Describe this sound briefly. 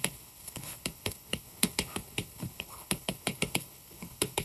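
Stylus tip tapping and clicking on a tablet screen while handwriting.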